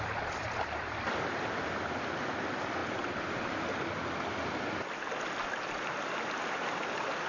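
Floodwater flowing: a loud, steady rushing noise that changes abruptly in tone twice, about a second in and again about four and a half seconds in.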